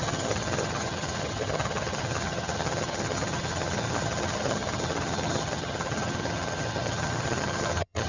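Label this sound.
helicopter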